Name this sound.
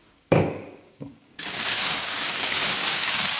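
aluminium foil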